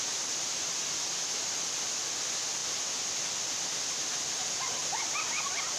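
Waterfall pouring over rock into a shallow pool: a loud, steady rush of falling water.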